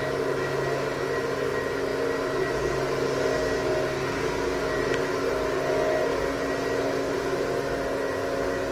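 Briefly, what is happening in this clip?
Steady mechanical hum and hiss with a faint high whine held on one pitch, unchanging throughout, with no distinct knocks or clicks.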